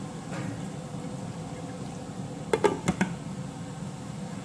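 A glass pan lid clinks down onto a frying pan, a few sharp knocks about three seconds in. Underneath is the steady low sizzle of ground beef frying.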